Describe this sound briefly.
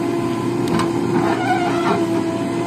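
JCB backhoe loader's diesel engine running steadily, its pitch dipping briefly a few times under load as the backhoe digs, with occasional short knocks from the bucket working soil and stones.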